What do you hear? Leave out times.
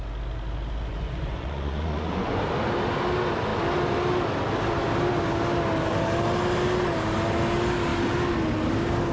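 Mitsubishi L200 pickup's engine revving under load as it ploughs through deep snow, its pitch rising and wavering, with the tyres spinning and churning in the snow.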